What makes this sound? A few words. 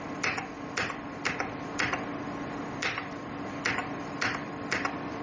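computer keyboard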